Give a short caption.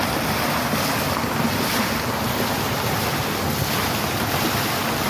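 Fountain water splashing steadily as the jets fall and water spills over the basin's rim into the pool.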